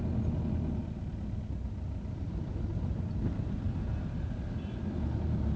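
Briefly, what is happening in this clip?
Bus engine and road noise heard from inside the cabin.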